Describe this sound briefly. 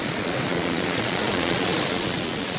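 Pacific Ocean surf.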